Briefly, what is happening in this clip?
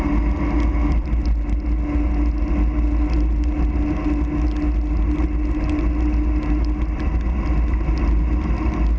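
Steady wind rush buffeting the microphone and tyre noise on asphalt during a fast mountain-bike descent, with a steady hum underneath.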